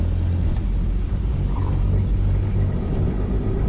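Nissan Patrol GR off-roader's engine running steadily, a deep rumble.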